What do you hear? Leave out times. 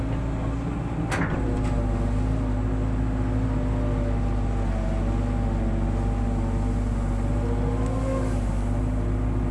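Hitachi long-reach excavator's diesel engine and hydraulics running steadily under load, heard from the operator's cab, as the long arm works the bucket through the river and lifts it out. A few short knocks.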